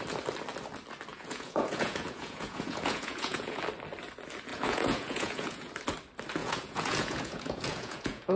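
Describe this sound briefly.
Shiny rose-gold gift wrapping paper being torn and crinkled as a parcel is unwrapped by hand.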